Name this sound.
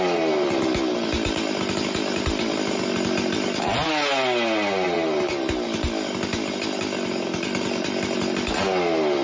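chainsaw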